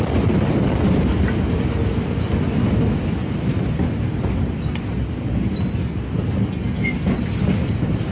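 Steady low rumbling roar in the aftermath of the 2020 Beirut port explosion's blast, fading slightly, with a few faint ticks.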